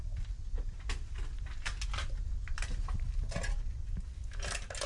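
Footsteps scrambling over loose rocks and debris, with irregular clinks and clatters of stones and cans knocked underfoot, over a steady low rumble.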